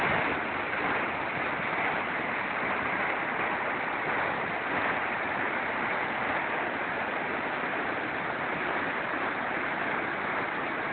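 Whitewater of the Belaya River rushing over rock ledges in its canyon: a steady, unbroken rushing noise.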